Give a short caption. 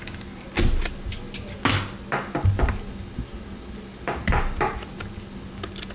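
A cardboard trading-card box (Panini National Treasures football) and card holders being handled on a tabletop: a series of irregular knocks and thumps.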